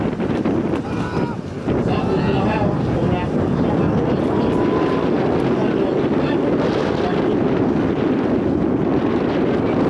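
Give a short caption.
Steady wind buffeting the microphone on an open beach, with faint snatches of distant voices.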